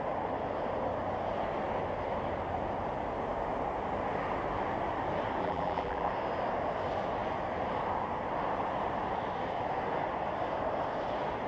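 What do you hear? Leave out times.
Airbus A350-900's Rolls-Royce Trent XWB turbofans on final approach: a steady jet rush that holds an even level throughout.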